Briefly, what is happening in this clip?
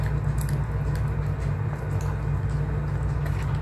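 A dog eating wet food from a bowl: wet chewing and lapping with many small scattered clicks, over a steady low hum.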